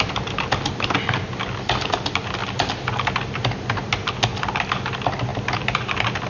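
Computer keyboard typing: irregular, uneven keystrokes throughout, with a couple of sharper clicks about two and three seconds in.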